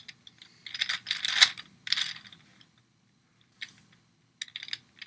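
Plastic gear ball puzzle being twisted, its gears giving quick runs of clicking and rattling. The clicks come in two bursts with a pause of about two seconds between them.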